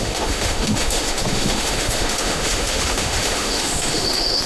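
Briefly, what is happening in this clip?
Horse-drawn carriage ambience: hooves clip-clopping in an uneven rhythm.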